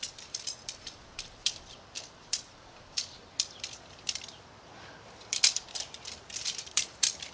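Shock-corded tent pole sections clicking and clacking together as a folded pole is pulled apart and fitted section by section: a run of sharp, irregular clicks that come faster and louder over the last couple of seconds.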